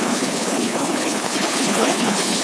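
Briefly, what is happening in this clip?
Waterfall crashing onto rocks and churning water: a loud, steady rush of falling water.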